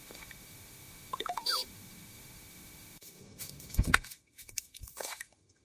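A splash into shallow water about four seconds in, the loudest sound, followed by small drips and splashes, over rough handling noise before it.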